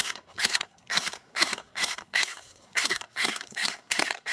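Crosman Nightstalker electric airsoft rifle firing single shots in quick succession on semi-automatic, about three a second, with a short pause about halfway.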